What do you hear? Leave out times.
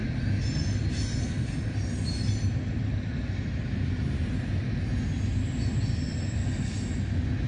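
Coal train's freight cars rolling past: a steady rumble of steel wheels on rail.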